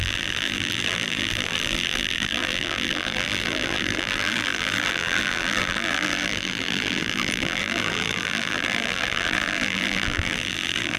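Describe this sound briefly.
250cc four-stroke motocross bike at race pace, heard from the rider's helmet camera: the engine revs rise and fall over and over with throttle and gear changes. A steady rush of wind noise and scattered clicks and knocks run under it.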